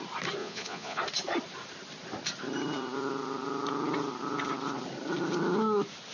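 A pet animal growling in one long, drawn-out growl of about three seconds, starting about two and a half seconds in and wavering at its end. A few short knocks or scuffs come before it.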